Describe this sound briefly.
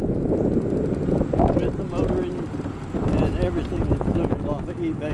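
Wind buffeting the microphone of a camera riding in the sidecar of a moving electric scooter, a steady rumbling noise throughout.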